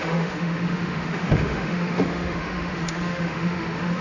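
A steady low hum with a soft knock about one and a half seconds in and a light click near the three-second mark, as the pickup's door-panel switches are handled.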